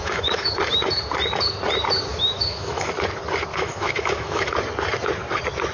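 Flint flake scraping against deer antler in quick, short strokes, about three to four a second. A bird calls a run of short chirps from about a half to two and a half seconds in.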